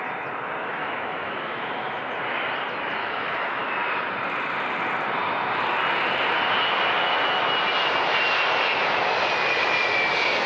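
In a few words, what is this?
jet airliner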